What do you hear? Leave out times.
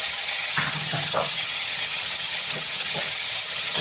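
Small pieces of marinated beef sizzling loudly in hot oil in a metal wok. The sizzle starts suddenly as the meat goes in, and a metal spatula scrapes and knocks against the pan as the pieces are stir-fried.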